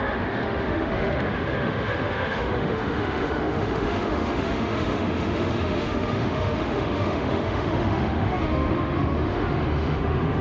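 Airbus A340-600's four Rolls-Royce Trent 500 turbofans at full power as the airliner climbs out after take-off. A steady loud jet noise carries an engine whine that slides down in pitch as the plane passes and moves away.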